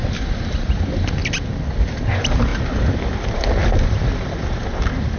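Four-wheel drive driving slowly over a rough dirt track: a low engine and tyre rumble with scattered clicks and knocks from the bumpy ground, the loudest thump about three and a half seconds in.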